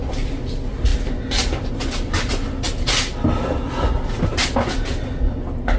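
Irregular rustling, light knocks and crackles of packaging being handled, as a replacement water filter cartridge is taken from its box, over a faint steady hum.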